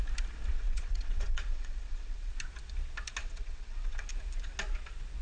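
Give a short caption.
Mountain bike riding over rough ground: irregular clicks and rattles from the bike and tyres, over a low wind rumble on a helmet-mounted microphone.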